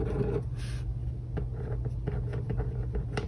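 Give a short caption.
A Shanos glue pen's tip scratching and ticking on a paper test sheet as words are written by hand, over a faint steady hum.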